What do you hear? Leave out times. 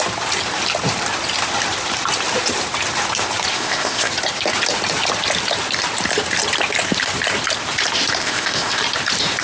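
Pigs eating wet mash from a feed bowl, chewing and smacking in quick, irregular clicks.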